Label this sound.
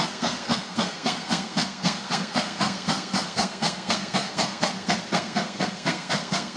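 steam locomotive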